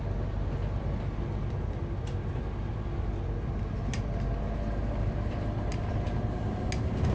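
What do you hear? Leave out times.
Scania CN230UB single-decker bus heard from inside the passenger saloon while under way: the diesel engine and driveline drone.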